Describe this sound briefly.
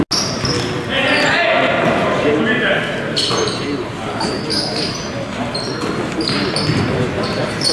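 Live basketball play in a gym: the ball bouncing on the hardwood court and players' voices echoing in the large hall.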